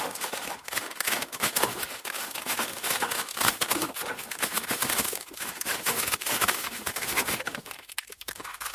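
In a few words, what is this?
transformer winding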